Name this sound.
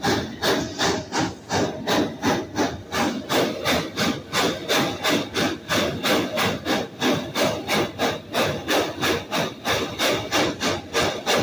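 steam locomotive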